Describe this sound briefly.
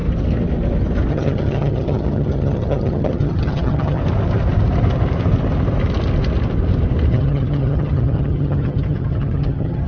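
Belanger conveyor car wash tunnel heard from inside the car: a steady low rumble of machinery and spraying water against the car, with a few short knocks along the way.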